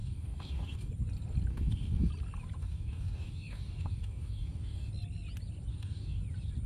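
Water splashing and dripping as a catch of small fish is shaken out of a mesh net bag into a water-filled plastic crate, the fish flapping in the water, over a steady low rumble.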